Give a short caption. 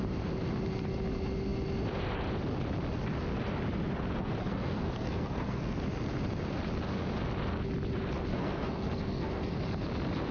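Superbike cruising at highway speed in heavy rain, recorded on a bike-mounted action camera: loud, steady wind rush over the microphone with the engine's even drone underneath.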